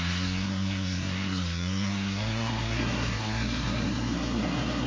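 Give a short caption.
A CFMoto UForce 1000 side-by-side's V-twin engine runs continuously under throttle, its pitch rising and falling as it speeds up and eases off.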